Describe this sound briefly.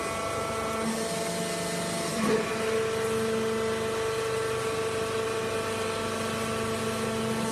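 Hydraulic wood-chip bagging press running, its electric motor and hydraulic pump giving a steady hum and whine whose pitch shifts a few times as the press cycles.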